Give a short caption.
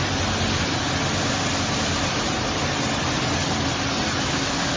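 Door hinge polishing machine running steadily, its polishing wheels working on steel hinges with a loud, even rushing noise and a faint machine hum, with a couple of small knocks.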